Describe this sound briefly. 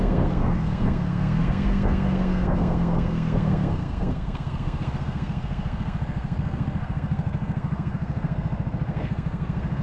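Vitacci XMT 250 motorcycle engine heard from the saddle.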